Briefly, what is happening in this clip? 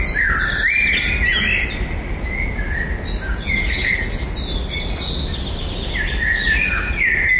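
Chorus of several songbirds singing over one another: rapid high trills of quick repeated notes and short falling whistled phrases, with two brief lulls.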